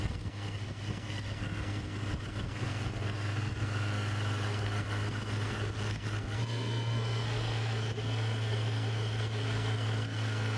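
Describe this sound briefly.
Motorcycle engine running at road speed, heard from on the bike, over a steady rush of wind and road noise.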